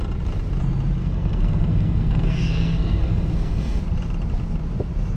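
Vehicle engine and road noise heard from inside the cabin while driving: a steady low drone.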